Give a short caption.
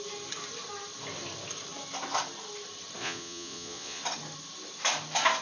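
Crescent-shaped pastries deep-frying in a wok of hot oil, sizzling steadily.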